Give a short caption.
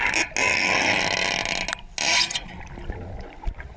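Water sloshing and rushing over a submerged camera's microphone.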